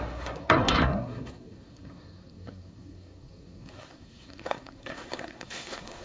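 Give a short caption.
An aluminium ladder being handled.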